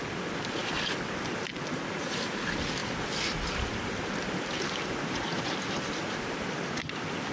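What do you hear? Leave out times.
Steady rush of a small spring-fed stream running over stones, with scattered sharp clicks of wet stones being shifted as hands dig a muddy pool.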